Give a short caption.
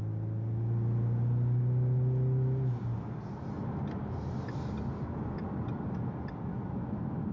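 Ford Mustang EcoBoost's 2.3-litre turbocharged four-cylinder, fitted with a Magnaflow aftermarket exhaust, heard from inside the cabin while accelerating.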